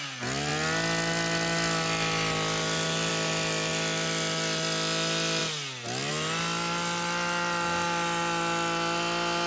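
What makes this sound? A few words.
brush cutter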